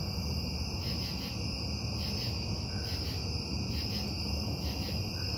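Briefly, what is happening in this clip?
Steady low industrial rumble from the Casting Solutions metal-casting plant carrying into a bedroom at night, with crickets chirping in an even, pulsing rhythm over it.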